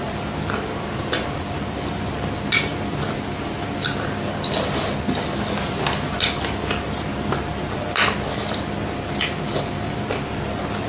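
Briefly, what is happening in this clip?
Close-miked eating sounds of chicken and egg curry with rice eaten by hand.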